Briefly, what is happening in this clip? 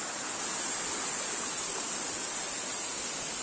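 Steady rush of water from a tall waterfall plunging into its pool and running over the rocks of the stream below.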